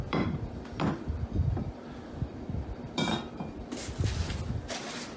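Enameled cast iron Dutch oven and its lid knocking together: three sharp clinks, the last a half, about three seconds in, ringing briefly, followed by a rustle near the end.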